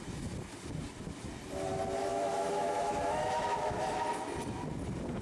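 Steam locomotive whistle sounding a chord of several notes at once, starting about one and a half seconds in and lasting about three seconds, over the steady noise of the moving train.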